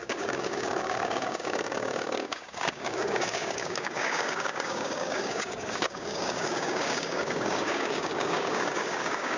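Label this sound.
skateboard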